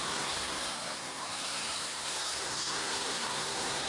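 Sea surf washing against a rocky shore, a steady rushing hiss with some wind, and one brief louder swish about three seconds in.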